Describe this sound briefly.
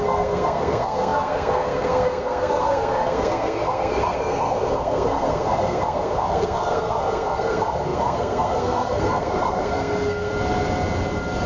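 A warbling warning siren repeating rapidly.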